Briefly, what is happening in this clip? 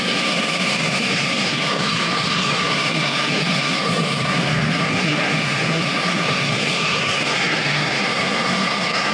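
Twin Otter's two PT6A turboprop engines running steadily with a constant whine, slowly fading as the aircraft taxis away.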